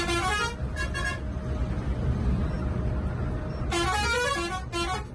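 Bus multi-tone air horn: two short blasts right at the start, then a longer blast about four seconds in that steps between pitches, over the steady low rumble of the coach's engine and tyres. The horn sounds as the Volvo B11R coach overtakes another bus.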